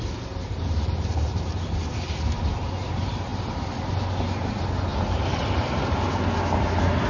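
Headlight restoration wipe rubbing over an oxidized plastic headlight lens, a steady scrubbing, with a low rumble underneath.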